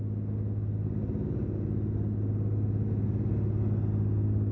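A small boat's engine running steadily under way, a low, even drone.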